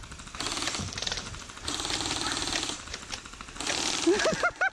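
Electric gel blaster rifle firing on full auto in three bursts of about a second each, a fast even rattle of the motor-driven gearbox cycling. Near the end come several short shouted calls.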